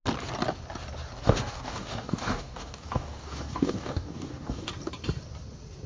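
A hiker's footsteps on a steep mountain trail: irregular knocks and scuffs of boots on rock and earth, roughly one every second, over low handling rumble.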